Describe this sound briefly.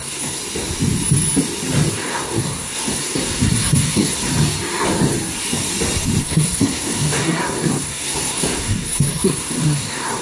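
Automatic folding-mask production machine with valve welding running, a dense fast mechanical clatter with air hissing.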